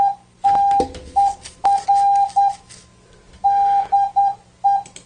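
Morse code from the xcwcp Morse tutor program: an 800 Hz tone keyed in dots and dashes at about 10 to 11 words per minute, sending English practice words such as AFTER and DEER. A few faint clicks fall between the tones.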